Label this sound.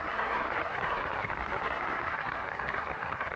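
audience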